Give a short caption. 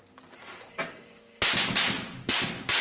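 Rifle shots heard from the target pit, with sharp cracks of bullets arriving at the targets: a faint one.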